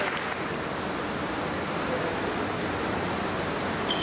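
Steady, even hiss of background noise in a large sports hall, with no ball strikes. A short high squeak comes near the end.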